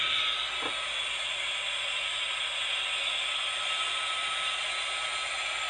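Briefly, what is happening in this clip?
Jet engine sound from the A-10A scale model's built-in sound module, played through a small speaker.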